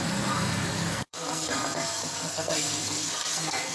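Chopped onion and tomato sizzling in oil in a pot, with a wooden spatula stirring and knocking against the pot. The sound drops out for an instant about a second in.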